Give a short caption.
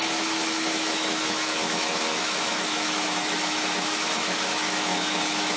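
Mini hobby table saw's small motor running with a steady whine.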